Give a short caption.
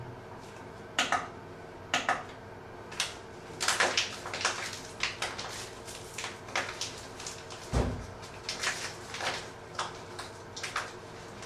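Kitchen handling sounds: scattered light clicks, knocks and rustles as hands move a hand mixer and a packet about over a stainless steel mixing bowl.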